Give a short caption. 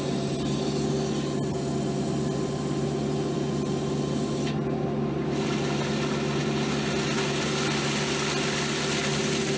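An old water well being air-lifted.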